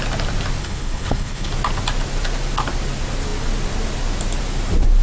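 Typing on a computer keyboard: scattered single keystrokes at an unhurried pace, with a low thump near the end.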